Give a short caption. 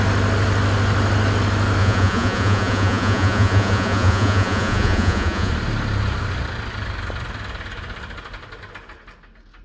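Diesel generator set running steadily at constant speed.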